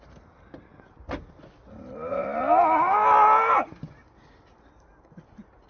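A man's long, drawn-out roar, rising and wavering in pitch for about two seconds, in horror-monster style; a single sharp knock comes just before it.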